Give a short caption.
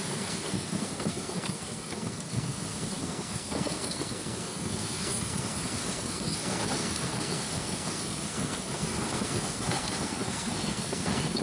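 Plastic snow sled sliding down a groomed snow slope: a continuous rough scraping hiss of the sled's base running over the snow, with wind rushing over the microphone.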